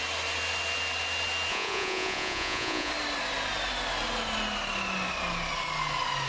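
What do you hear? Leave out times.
King KP-385 10-inch sliding compound miter saw's 2200 W motor spinning the blade at full speed with no cut, a steady high whine.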